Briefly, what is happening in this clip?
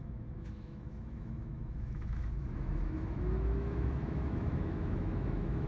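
Volvo B13R tri-axle coach under way.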